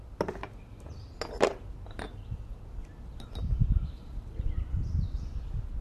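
Small ceramic spice pots and a metal spoon clinking: a few sharp clicks in the first two and a half seconds, the loudest about one and a half seconds in, and one more near the middle, followed by a low rumble of handling.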